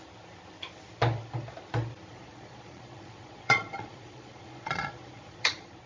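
Non-stick frying pan being lifted, tilted and set back down on the gas hob's pan support: about six sharp metallic knocks and clanks, a few ringing briefly.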